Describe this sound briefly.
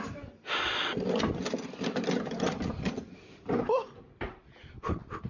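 Metal kitchen utensils clattering and scraping as a hand rummages through a crowded kitchen drawer.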